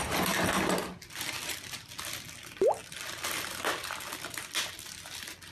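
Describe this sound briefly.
Antenna parts being unpacked from a cardboard box: scattered clicks and knocks of plastic and metal pieces handled and set down on a table.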